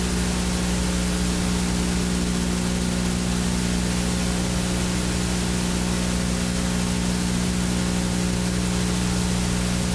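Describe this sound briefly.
Steady electrical mains hum with a stack of buzzing overtones, under a loud, even hiss of static; it does not change at all.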